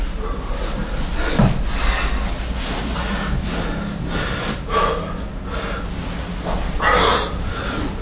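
A man breathing hard between exercises, with loud, short, noisy breaths every second or two, out of breath from squats and sit-ups. There is a soft thump just under one and a half seconds in.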